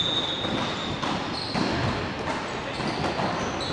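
Futsal ball being kicked and bouncing on an indoor court, with several short knocks and high squeaks from shoes on the floor; the longest squeak comes at the start. The hall's echo is heard.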